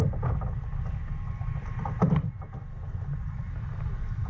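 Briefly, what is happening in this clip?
Small waves lapping and slapping against a fishing kayak's hull.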